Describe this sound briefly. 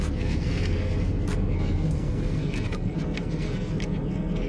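A steady low rumble of a car idling, heard from inside the cabin, with scattered short clicks of chewing and mouth sounds over it.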